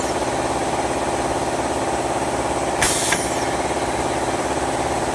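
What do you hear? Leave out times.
Air-driven hydraulic booster pump on a band saw's blade-tensioning system building pressure: a sharp hiss of air with each stroke over a steady hum. The strokes come further and further apart as the pressure rises.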